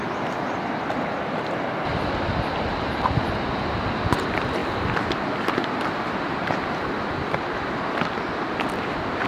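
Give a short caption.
Steady rushing of wind buffeting an unshielded microphone, with scattered faint clicks.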